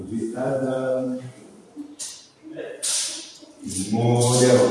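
A man's voice in two short stretches of talk with a pause between, the words not made out.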